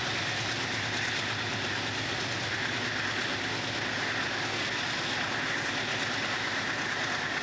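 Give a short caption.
Freight train led by CSX diesel locomotives passing at close range, engines running and wheels rolling on the rails, with covered hopper cars following. The sound is loud and steady throughout.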